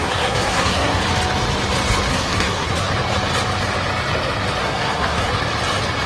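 Steady low mechanical hum, like an engine or motor idling, with a few faint steady tones in it.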